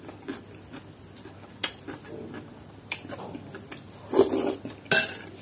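Close eating sounds from a spoonful of fried rice: a few sharp clicks and smacks, then a louder noisy mouth sound as the spoonful is taken about four seconds in, followed at once by a sharp smack.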